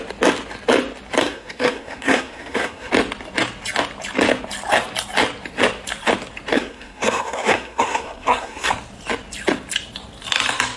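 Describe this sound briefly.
Hard ice being crunched and chewed between the teeth.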